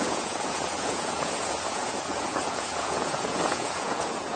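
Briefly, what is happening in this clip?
Steady rushing wind noise on the camera's microphone during a fast descent, with a few faint ticks.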